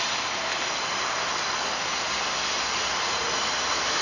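Steady, even hiss of a train still far off down the track, approaching, with no horn sounding.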